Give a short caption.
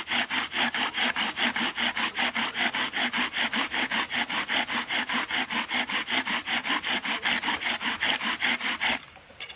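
Bow drill in use: a balsam poplar spindle spun back and forth by a maple bow with a rope string, rubbing in a balsam poplar hearth board.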